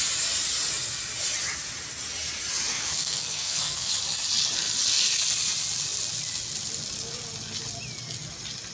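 Rice-flour dosa batter sizzling on a hot iron tawa as it is poured and spread with the bottom of a metal bowl. The hiss starts suddenly and eases off over the last few seconds.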